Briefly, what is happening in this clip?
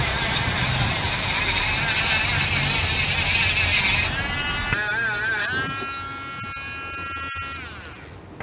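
Dremel rotary tool spinning a small sanding disc on a mandrel, sanding the rim of a turned wooden bowl: a steady small-motor whine with the hiss of abrasive on wood.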